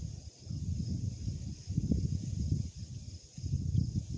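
Wind buffeting the microphone in gusts, a low rumble that rises and falls, easing briefly twice, with a faint steady high hiss above it.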